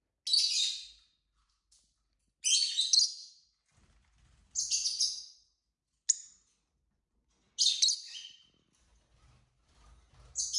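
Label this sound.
lovebird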